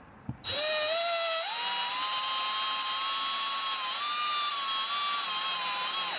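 Power drill with a 3/8-inch bit boring through a kayak's polyethylene hull: a steady motor whine that starts about a second in, steps up in pitch shortly after, and cuts off just before the end.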